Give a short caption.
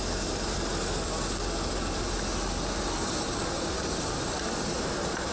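Jet aircraft turbine running steadily: an airy rush with a constant high-pitched whine.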